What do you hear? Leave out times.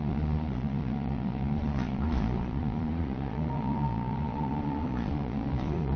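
City transit bus heard from inside.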